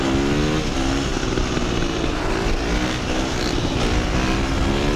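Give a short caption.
Orange KTM dirt bike engine revved hard and let off again and again, its pitch climbing in quick runs and dropping back as the throttle is worked to hold a wheelie at speed.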